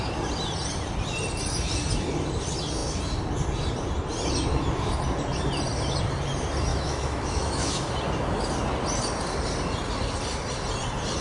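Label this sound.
birds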